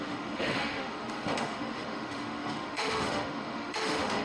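A hammer striking a cast-iron exhaust manifold four times at uneven intervals, each blow a sharp metal clank with a short ring, the last two the loudest.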